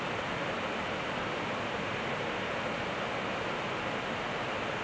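Steady rushing noise on an Airbus A321 flight deck in flight at high altitude: airflow over the nose and windscreen mixed with the air-conditioning hiss, even and unbroken.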